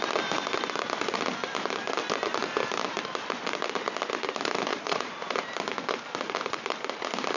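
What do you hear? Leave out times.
Finale barrage of aerial fireworks shells: many bangs in quick succession, overlapping without a break.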